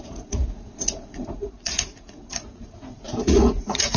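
Small plastic toy pet figurines being handled and set down on a wooden tabletop: scattered light clicks and taps, the loudest in a short cluster near the end.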